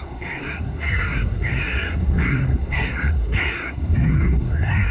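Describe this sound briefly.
Coyote yipping.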